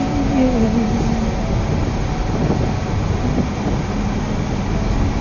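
Steady road and engine rumble heard from inside a car's cabin while driving.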